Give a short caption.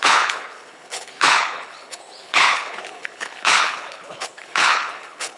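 Wood being chopped with a hand tool, probably limbing cedar.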